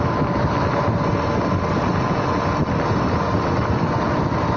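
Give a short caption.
Wind rushing over the microphone and road noise from an electric bike being ridden at a steady speed, with a thin whine from the electric drive holding nearly steady in pitch.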